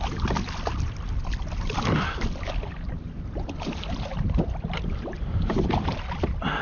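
Hooked striped bass thrashing and splashing at the water's surface beside a kayak, in short irregular splashes over low wind rumble.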